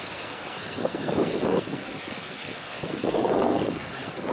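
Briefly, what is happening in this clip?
Bicycle rolling across a wooden-plank bridge deck: uneven surges of tyre rumble and rattle, with a faint steady high whine through most of it.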